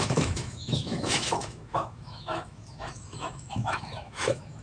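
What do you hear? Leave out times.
Small dog barking in repeated short, sharp yaps at a ball, excited and waiting for it to be thrown.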